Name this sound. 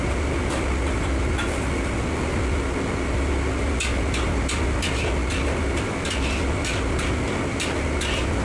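wok ladle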